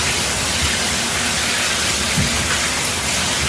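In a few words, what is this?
shower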